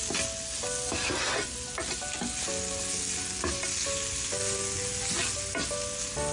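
Sliced onions and spices frying in a little oil in a nonstick pan with a light sizzle, while a spatula stirs and scrapes them across the pan in irregular strokes.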